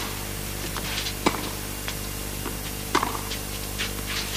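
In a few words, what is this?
tennis ball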